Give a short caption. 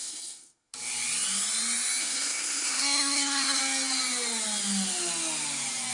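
Small bench drill press motor running while a bit bores lengthwise into a cured polymer clay bead pushed up into it, deepening one end's hole so it meets the other.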